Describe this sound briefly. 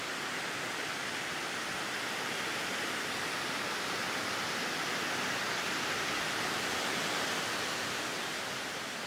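Waterfall: a steady, even rush of falling water.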